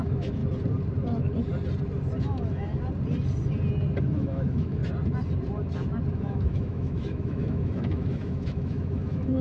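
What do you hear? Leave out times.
Steady low rumble of a vehicle's engine and road noise, heard from inside the moving vehicle, with indistinct voices in the background.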